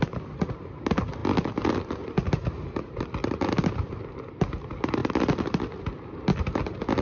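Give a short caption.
Fireworks display in full barrage: aerial shells bursting one after another, many sharp bangs and pops with no break.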